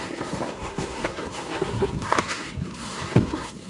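Diamond painting canvas being rolled up by hand: rustling and crinkling of the canvas and its paper sheet, with a couple of soft knocks.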